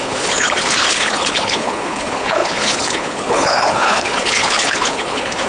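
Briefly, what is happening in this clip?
Water trickling at the lake's edge, with a few short clicks and rustles over it.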